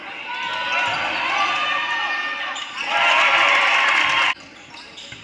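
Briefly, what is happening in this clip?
Basketball game sound in a gymnasium: the ball bouncing on the hardwood, short squeaks from sneakers, and the voices of players and spectators echoing in the hall. Several louder stretches start and stop abruptly.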